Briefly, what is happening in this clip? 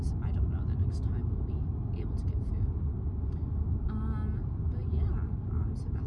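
Car cabin noise while driving: a steady low rumble of engine and tyres on the road, with faint voices and small clicks over it.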